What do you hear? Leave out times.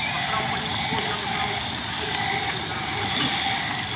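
Steady high-pitched insect drone.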